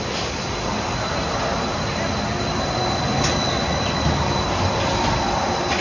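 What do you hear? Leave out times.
Disneyland monorail train coming in on its overhead beam: a steady electric hum with a faint high whine, growing gradually louder.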